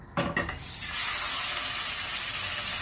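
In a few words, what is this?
frying fish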